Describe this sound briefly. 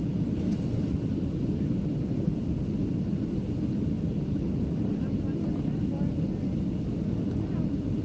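Steady low rumble of airliner cabin noise, engine and airflow heard from inside the cabin as the plane flies in to land.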